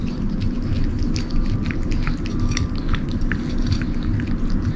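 Cat licking at a hand-held plastic spoon, a run of small, irregular wet licking and smacking clicks.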